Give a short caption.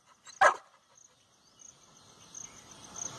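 A dog barking in bouts, now a single bark, now a quick run of three to five.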